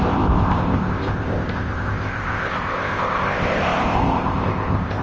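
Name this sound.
car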